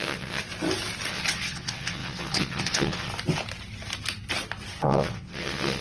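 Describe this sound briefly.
Crumpled brown packing paper rustling and crinkling as it is gathered around a glass jar and bound tight with elastic bands.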